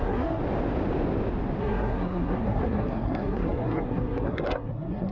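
Rushing airflow buffeting the microphone of a camera mounted on a hang glider in flight, a loud, steady roar of wind. A few short clicks or rattles come about four and a half seconds in.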